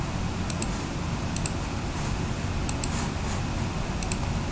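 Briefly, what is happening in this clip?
Scattered, irregular clicks of a computer keyboard and mouse as values are typed into dialog boxes, over a steady low hum.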